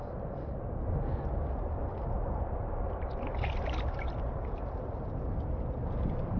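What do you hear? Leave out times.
Wind rumbling steadily on the microphone.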